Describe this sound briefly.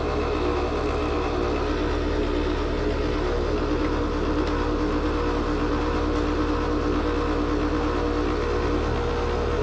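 Outdoor unit of an R-410A heat pump running steadily, its scroll compressor making a harsh mechanical noise that sounds horrible, as if it is about to come apart: the sign of an internal mechanical failure, the compressor barely pumping and drawing only 3.6 amps.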